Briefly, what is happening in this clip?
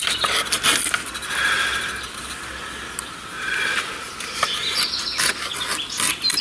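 Flat woodcarving chisel pushed by hand through an old weathered board, slicing and scraping the wood. Many sharp, irregular cracks come through as fibres and chips break away.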